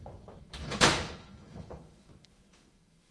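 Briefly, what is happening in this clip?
Hand pruning shears snipping rose stems.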